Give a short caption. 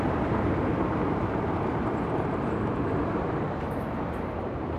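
A passing vehicle.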